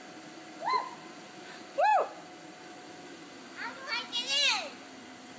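Short, high-pitched wordless voice cries of excitement: one about half a second in, a louder rising-and-falling one about one and a half seconds in, and a quick falling run of several near the end.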